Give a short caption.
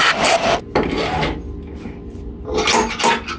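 A turning tool cutting a spinning wood blank on a wood lathe, a continuous rasping scrape of shavings coming off.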